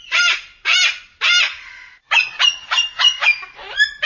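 Cockatoo giving a series of harsh calls: three spaced calls, then a quick run of about half a dozen shorter ones, then more calls near the end.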